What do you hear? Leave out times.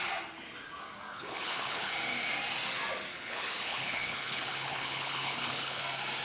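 1995 Hurco 5M CNC vertical milling machine running under power.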